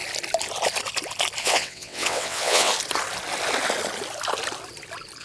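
Water splashing and trickling as woven bamboo frog traps are pulled up out of a shallow stream, water pouring and dripping out through the weave.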